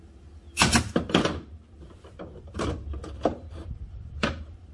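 Strips of HDO plywood clacking and knocking together as they are handled into a feeder rim: a loud cluster of sharp clacks about half a second in, then several single knocks and clicks.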